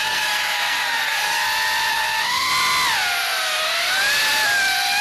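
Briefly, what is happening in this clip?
Alien 5-inch FPV quadcopter's Sunnysky X2204S brushless motors with HQ 5x4x3 three-blade props whining, the pitch rising and falling with the throttle.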